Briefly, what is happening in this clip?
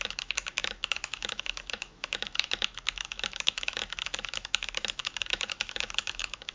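Keystrokes on a Keychron K6 mechanical keyboard fitted with SP-Star Purple switches lubed with 205g0, with stock stabilizers lubed and tuned. A few separate keystrokes come first.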